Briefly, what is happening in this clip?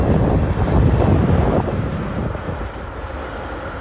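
Jet engines of an Air Canada Boeing 787 running as the airliner rolls along the runway, the sound fading steadily as it moves away, with wind buffeting the microphone.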